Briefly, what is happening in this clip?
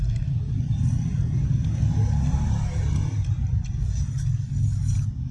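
Steady low rumble, with a few light clicks of a spoon against a plate.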